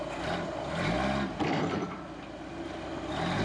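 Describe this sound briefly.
RC car running on a teeter-totter obstacle, with a steady engine-like hum throughout.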